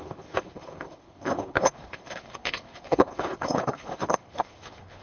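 Galvanized 3/16-inch steel chain clinking and rattling as it is handled and laid out on a wooden workbench, in irregular jangles with sharp metallic clinks.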